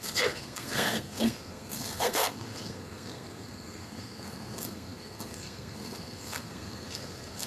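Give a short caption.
Socked feet rubbing and shifting against each other and the wooden bench.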